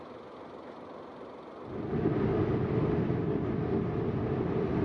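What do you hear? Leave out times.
Road traffic.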